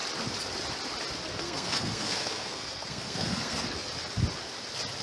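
Steady wash of sea surf on a rocky shore, with wind rumbling on the microphone; a short low thump about four seconds in.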